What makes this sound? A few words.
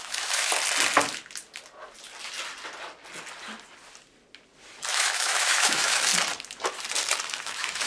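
candy wrappers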